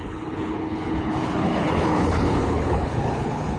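Road train driving past at highway speed: engine and tyre rumble that builds to a peak about halfway through, as the multi-trailer rig goes by, then fades away.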